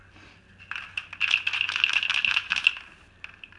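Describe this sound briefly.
Aerosol spray-paint can shaken hard.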